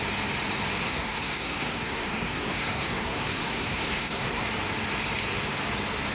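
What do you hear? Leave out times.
Steady background hiss and hum, with a few faint, brief scuffs of hands and a rag working around a welder-generator's fuel filter.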